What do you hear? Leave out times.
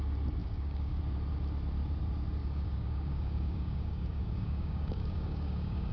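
Motorbike riding through road traffic: a steady engine drone under a constant low rumble, with other vehicles around it.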